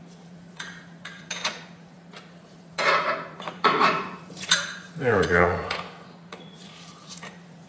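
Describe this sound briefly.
Hand tools and steel fittings clinking and knocking against the engine in scattered bursts, as a fuel line and banjo fittings are fitted to a diesel lift pump. A steady faint low hum runs underneath.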